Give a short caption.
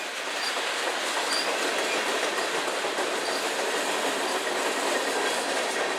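Freight cars of a passing train, tank cars and covered hoppers, rolling by close at hand: a steady rumble and clatter of steel wheels over the rails.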